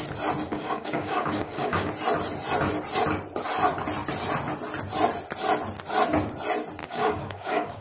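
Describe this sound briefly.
Wooden spatula stirring and scraping a thick, sticky besan Mysore pak mixture against a metal kadai in quick, continuous strokes. The batter is cooking in hot oil and is kept moving so it does not stick to the bottom and burn.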